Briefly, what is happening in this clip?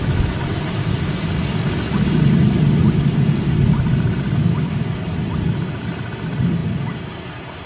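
Steady rain of a heavy downpour.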